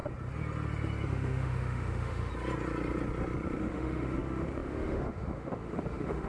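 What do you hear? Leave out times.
Bajaj Pulsar NS200's single-cylinder engine running through an aftermarket custom exhaust on the move, with a deep, bassy note. Its pitch rises and falls several times with the throttle.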